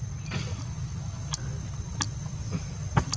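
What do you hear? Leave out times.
Steady outdoor background noise: a low rumble and a thin, high, steady whine.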